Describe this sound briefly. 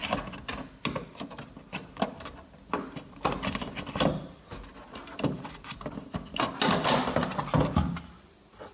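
Plastic lamp-cover panel on the back of a projector being handled and pulled off by hand: irregular clicks, knocks and scraping of plastic.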